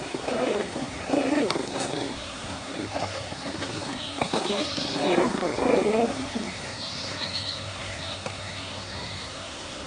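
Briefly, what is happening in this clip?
Four-week-old Parson Russell Terrier puppies growling as they play-fight, in short rough bursts.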